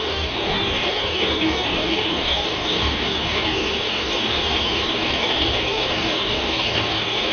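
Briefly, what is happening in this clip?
Insignia top-load washing machine starting its quick wash: a short beep and a sharp click.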